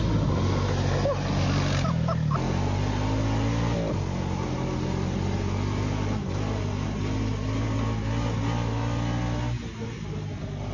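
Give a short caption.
Off-road buggy's engine running under way, its pitch stepping up and down several times as the throttle and load change.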